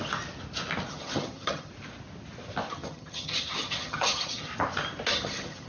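Kittens playing and scampering on a hard floor: irregular light taps, scuffs and rustles, with a sharper knock a little over halfway through.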